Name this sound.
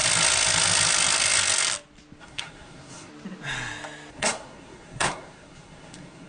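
hammer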